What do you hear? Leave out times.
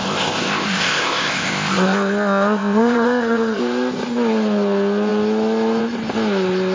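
Peugeot 106 slalom car's engine revving up and backing off over and over as it is driven hard through tight cone chicanes.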